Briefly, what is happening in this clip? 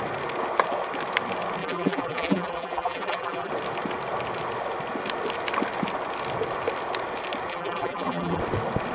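Underwater ambience picked up by a camera in its housing: a steady hiss with many scattered sharp crackling clicks.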